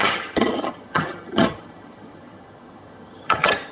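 Plastic roller blind parts handled on a hard tabletop: a few short clacks as pieces are set down and picked up in the first two seconds, then a brief rattling scrape near the end as the blind mechanism is worked free of the aluminium tube.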